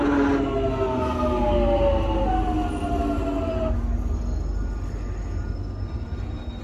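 London Underground 1996 Tube Stock train braking to a stop: its traction motor whine falls steadily in pitch as it slows and cuts off about four seconds in, leaving a quieter rumble with a faint high steady hum as the train stands.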